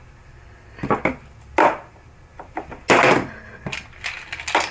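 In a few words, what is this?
objects knocking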